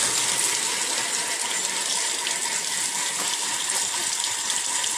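Water spraying from a garden hose and splashing onto the seat and floor of a truck cab, a steady hiss of running and splashing water.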